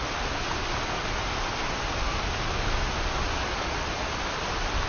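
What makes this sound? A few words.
river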